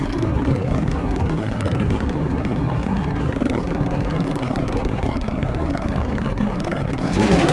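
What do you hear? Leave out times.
Falcon 9 first stage's nine Merlin 1D engines during ascent just after liftoff: a steady deep rocket rumble.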